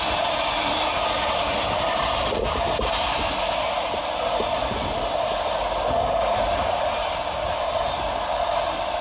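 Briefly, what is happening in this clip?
Container freight train's wagons rolling past on the rails.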